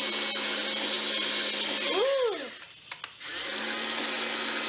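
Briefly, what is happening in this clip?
Electric motors of a battery-powered toy CAT excavator whirring steadily as its boom and bucket arm are raised.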